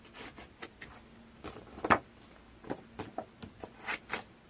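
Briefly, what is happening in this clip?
Scissors cutting colored craft paper: faint, irregular snips and paper rustles.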